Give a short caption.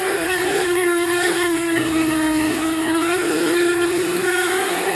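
2008 Yamaha R6's inline-four engine running hard in third gear on track.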